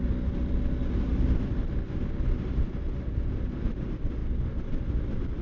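BMW R1250 GS boxer-twin engine running steadily at road speed through an Akrapovič exhaust, mixed with wind rush on the bike-mounted microphone.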